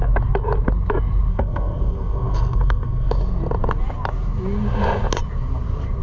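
Tour bus engine and road rumble heard from inside the cabin as the bus drives along, with scattered sharp clicks throughout.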